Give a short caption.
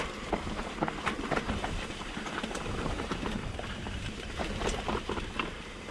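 Mountain bike rolling fast down a dirt singletrack: continuous tyre and ground rumble with frequent rattles and knocks from the bike over bumps, roots and rocks.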